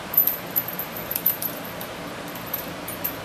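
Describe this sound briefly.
Metal trapeze chains and their hooks jingling and clinking as the bar and rings are moved.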